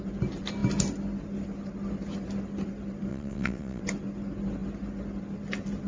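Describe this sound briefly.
Plastic jelly cups and candy wrappers being handled with gloved hands: scattered light clicks, crinkles and taps of plastic, over a steady low hum.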